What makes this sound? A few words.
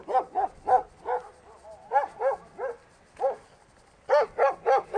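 dog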